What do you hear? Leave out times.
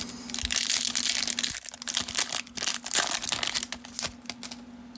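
Foil-wrapped baseball card pack being torn open by hand.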